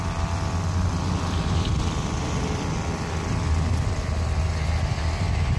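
Motorized backpack crop sprayer's small engine running steadily at a distance, a faint hum, over an uneven low rumble.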